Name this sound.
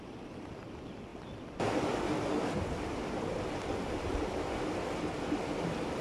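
water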